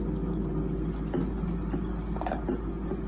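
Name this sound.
room hum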